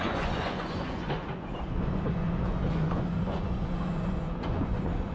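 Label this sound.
garbage truck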